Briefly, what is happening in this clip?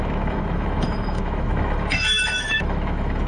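Tractor engine running steadily.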